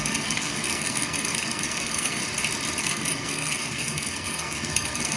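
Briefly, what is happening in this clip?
Small balls in a volcano lamp's water tank tapping on the tank's base as they sink back down, a faint, continuous rattle of soft clicks.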